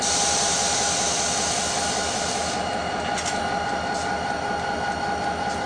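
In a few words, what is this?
diesel locomotive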